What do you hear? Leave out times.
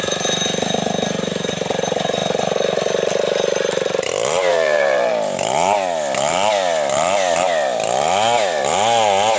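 A large STIHL chainsaw ripping a coconut log lengthwise.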